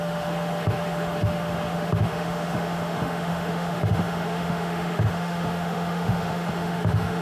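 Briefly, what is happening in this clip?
Steady low electrical hum with about eight short, soft clicks at irregular intervals, from computer clicks on dialog buttons.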